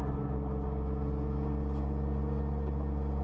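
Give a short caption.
Ford Fiesta HFHV rally car's engine idling steadily, heard from inside the cabin, its pitch holding level throughout.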